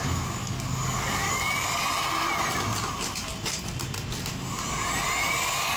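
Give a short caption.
Handheld hot air gun running, a steady rush of blown air with a high motor whine.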